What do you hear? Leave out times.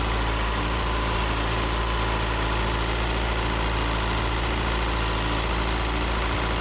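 1981 David Brown 996's 3.6-litre four-cylinder diesel engine idling steadily.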